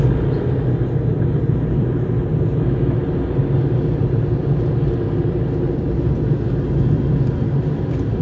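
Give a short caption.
A car driving along a paved road, heard from inside: steady engine and tyre rumble.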